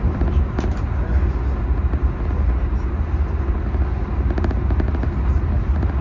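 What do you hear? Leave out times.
Steady low rumble of a moving passenger train heard from inside the carriage, with a few light rattles.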